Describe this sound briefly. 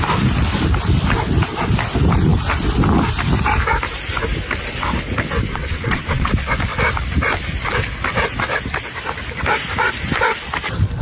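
Bernese mountain dog panting with its mouth open as it trots on a leash, over footsteps on the concrete sidewalk and a low rumble on the microphone.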